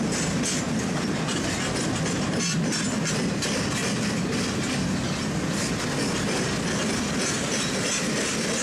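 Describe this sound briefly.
Freight train cars rolling past, steel wheels clacking steadily over the rail joints.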